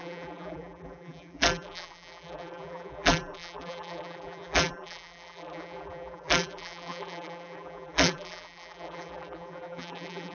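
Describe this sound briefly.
A 300 Blackout AR pistol firing subsonic Sellier & Bellot rounds.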